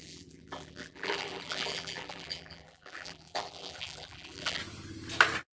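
Sharp cracks and clicks of a cooked crab's shell being broken apart by hand, the loudest snap about five seconds in, over a steady low hum. The sound cuts off abruptly near the end.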